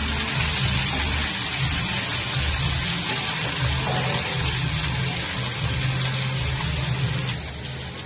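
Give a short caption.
Masala-coated fish pieces shallow-frying in oil on a dosa tawa over a low flame: a steady, dense sizzle.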